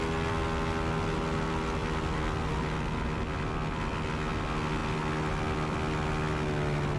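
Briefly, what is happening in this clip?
Airboat's engine and propeller running at speed, a loud steady drone under rushing wind on the microphone.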